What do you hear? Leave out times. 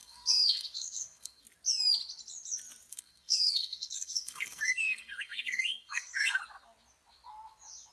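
White-rumped shamas calling: clusters of sharp, repeated high chirps and whistled notes that sweep upward, with short quiet gaps between the flurries.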